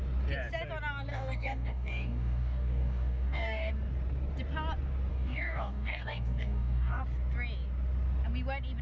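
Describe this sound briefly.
Steady low rumble of a 4x4 on the move, heard from inside the cabin, under a woman talking.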